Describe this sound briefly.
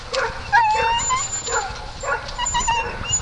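Several dogs barking repeatedly in play, with long, steady whining or howling notes now and then between the barks.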